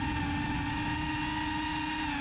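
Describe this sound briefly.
The electric motors and propellers of a GEPRC Cinelog35 cinewhoop FPV drone whine steadily in flight, heard from the camera on board.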